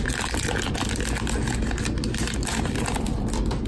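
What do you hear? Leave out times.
Foil trading-card pack being opened and its cards handled.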